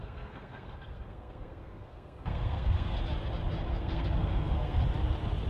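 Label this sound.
jet engine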